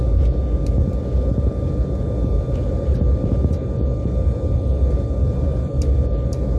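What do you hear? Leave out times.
Inside a jet airliner's cabin while it taxis: a steady low rumble from the engines and rolling wheels, with a faint steady whine above it.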